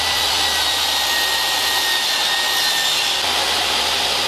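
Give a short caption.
Table saw running and cutting wood.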